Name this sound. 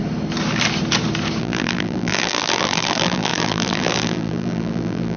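paper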